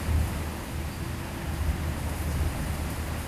Luttons, UK - inside church ... outside thunderstorm ...
inside church ... outside thunderstorm ... open lavalier mics clipped to a sandwich box ... background noise ... traffic ... etc ...